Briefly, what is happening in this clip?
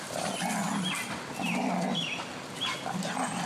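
Big dogs and a puppy play-fighting, growling and yelping in short bouts, with scuffling between them.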